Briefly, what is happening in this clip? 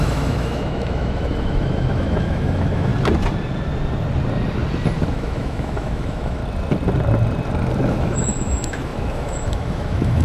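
Longboard wheels rolling over the asphalt of a cycle lane, with street traffic passing alongside.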